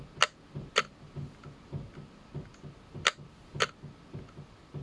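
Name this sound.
tapping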